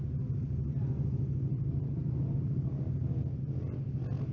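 Motorcycle engines idling close by, a steady low running with no revving.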